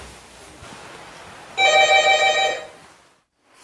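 An electric doorbell ringing once for about a second, a bright steady ring with a fast trill in it, which then cuts off.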